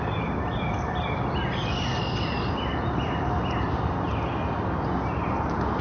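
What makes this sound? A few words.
bird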